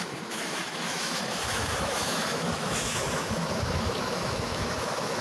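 Small mountain stream rushing and splashing over rocks, a steady hiss that swells about a second in as the cascade comes close, with wind buffeting the microphone underneath.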